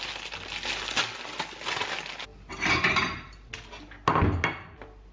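Crinkling of a plastic sandwich bag as a baguette is pulled out of it, then a ceramic plate knocked down onto the worktop twice, about four seconds in.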